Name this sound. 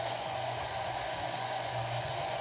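hair dryer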